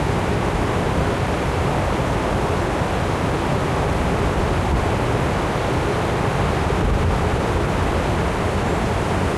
Outdoor Ambience - - Stereo Out
Subtle and general external atmosphere
Ambience, ambient, atmos, atmosphere, field-recording, outdoors, outside, Tone